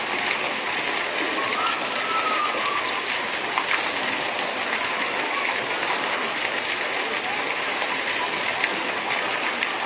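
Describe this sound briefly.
Steady rush of running water, with a few faint short bird chirps over it.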